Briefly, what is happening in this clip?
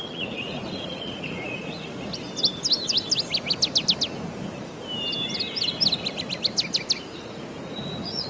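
Birds calling and chirping in varied high phrases over a steady wash of running water.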